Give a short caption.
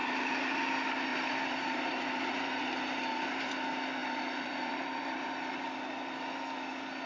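Tractor engine running steadily under load, driving a forage harvester that chops corn for silage.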